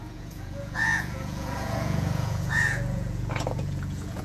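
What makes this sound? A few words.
crow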